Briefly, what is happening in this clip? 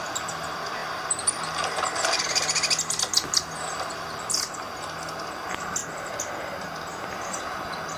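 Small birds chirping from a cat-entertainment video through a tablet's small speaker, with frequent light clicks and taps as a cat's paw strikes the tablet screen.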